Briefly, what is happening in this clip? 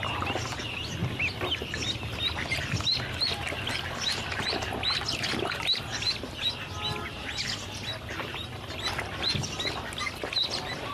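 A group of ducklings peeping continuously in short, high chirps, with small water splashes and clicks as they dabble and paddle in a shallow tub.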